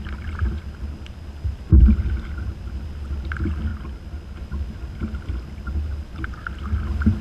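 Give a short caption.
Kayak paddling picked up by a camera on the bow: the paddle blades dipping and dripping in soft, regular strokes.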